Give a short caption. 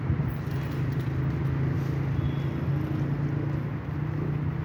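Steady low outdoor rumble with no distinct events standing out.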